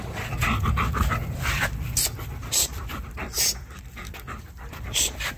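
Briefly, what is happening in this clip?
A wolfdog panting close by.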